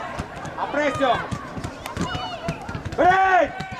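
Football players shouting to each other during play, with a loud, drawn-out call about three seconds in. Short sharp knocks of feet and ball on the pitch sound underneath.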